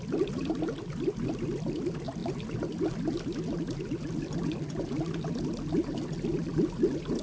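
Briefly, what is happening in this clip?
Muffled water sound through a submerged camera's microphone: a low rumble with dense fine crackling and gurgling.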